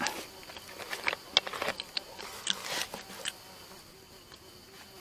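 An insect buzzing close by, with a run of sharp clicks and crackles over the first three seconds or so, then quieter.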